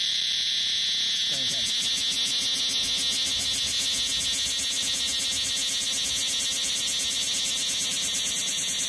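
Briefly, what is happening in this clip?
Cicada calling.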